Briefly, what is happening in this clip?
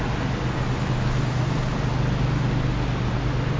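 City street traffic: a steady low hum under continuous road noise.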